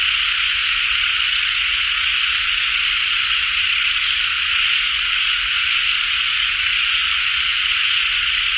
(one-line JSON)
{"title": "關渡里, Taipei City - Frogs sound", "date": "2014-03-18 19:22:00", "description": "Frogs sound, Traffic Sound, Environmental Noise\nBinaural recordings\nSony PCM D100+ Soundman OKM II + Zoom H6 MS", "latitude": "25.12", "longitude": "121.47", "timezone": "Asia/Taipei"}